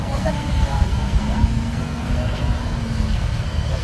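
Farm tractor engine running steadily under load as it pulls a disc harrow through maize stubble, a low drone with a steady tone that fades out about three seconds in.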